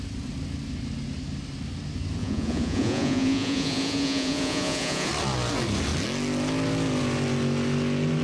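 Two Formula Offroad sand-drag cars launching from the start line. The engine note climbs steeply about two seconds in and holds high, drops and climbs again once near six seconds, then stays at full revs as the cars run down the track.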